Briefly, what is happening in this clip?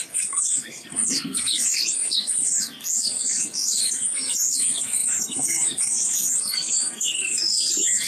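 Small songbirds chirping and twittering, many quick, high, downward-sweeping chirps overlapping without a break.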